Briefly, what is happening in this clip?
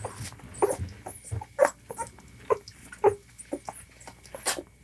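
Eleven-day-old German Shorthaired Pointer puppies suckling from baby bottles.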